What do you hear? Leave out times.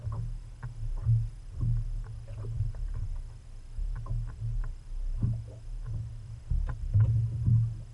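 Water lapping and slapping against the hull of a bass boat, an uneven low rumble, with many irregular knocks and clatters on the deck as a fish is landed in a landing net.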